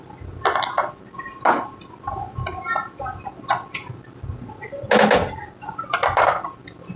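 Small metal repair tools and screws clicking and tapping while a smartphone is taken apart: a few sharp light ticks, with a quick cluster of clicks about two-thirds of the way in and another tap near the end.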